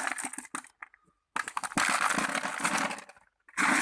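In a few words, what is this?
gravel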